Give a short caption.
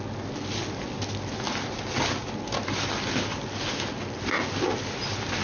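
Plastic bubble wrap being handled and peeled open, crinkling with irregular sharp crackles.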